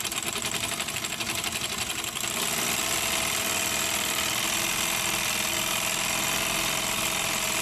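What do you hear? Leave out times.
1926 Bowman 234 live steam O-gauge locomotive's oscillating-cylinder steam engine purring: a fast, even chuff.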